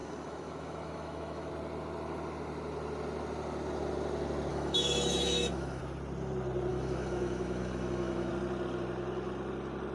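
A heavy diesel goods truck, a Tata twelve-wheeler, labouring up a steep hairpin bend and passing close by. Its engine drone grows louder towards the middle and fades near the end, with a brief horn toot about five seconds in.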